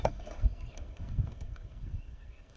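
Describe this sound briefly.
Water splashing and sloshing beside a small boat as a small peacock bass is brought up out of the lake and let back into it.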